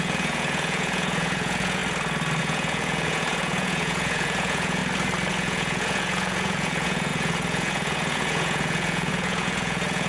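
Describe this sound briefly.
A 1970 Western Auto 5 hp two-stroke outboard motor running steadily in a test barrel of water. Its carburetor float and needle have just been adjusted to cure a fuel problem, and it runs evenly without cutting in and out.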